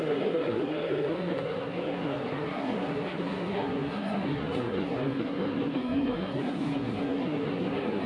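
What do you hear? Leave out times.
Driverless light rail train running: a loud steady rumble and rush of wheels and car.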